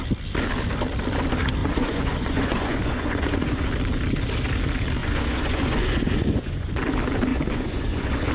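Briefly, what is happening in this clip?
Wind noise on an action camera's microphone and mountain bike tyres rolling and rattling over a dirt trail at speed.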